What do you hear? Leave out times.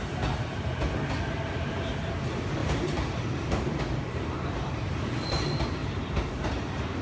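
JR East suburban electric multiple-unit train running past alongside the platform, a steady loud rumble of wheels and running gear.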